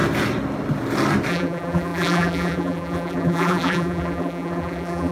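Kitchen knife slicing through an onion on a cutting board: five short crisp cuts about a second apart, the last two close together.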